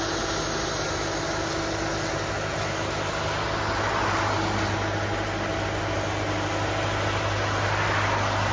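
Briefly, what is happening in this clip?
Carlton tracked stump grinder's engine running at a steady pitch while the machine drives on its tracks, with a few short swells of higher-pitched hiss.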